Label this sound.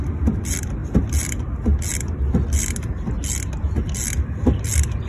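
ratchet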